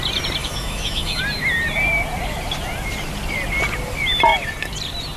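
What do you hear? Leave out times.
Many small birds chirping and singing throughout, faint. Several sharp metallic clinks are scattered through it.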